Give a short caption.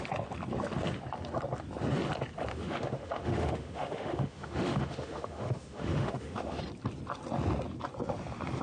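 Buffalo feeding in tall grass.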